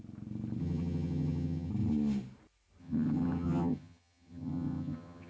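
A goose call time-stretched to a few times its length, dropping it to a low, drawn-out, monster-like voice. It comes as three long calls with short gaps, the first the longest.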